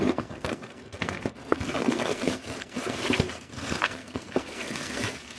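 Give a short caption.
Plastic packaging crinkling and rustling as a courier mailer bag and the clear plastic bag inside it are handled and opened.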